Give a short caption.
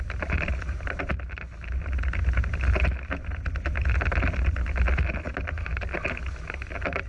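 Water rushing and slapping against the hulls of a Nacra 5.0 sailing catamaran under way, in many short uneven splashes.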